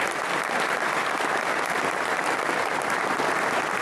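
Audience applauding: a dense, even sound of many hands clapping at once.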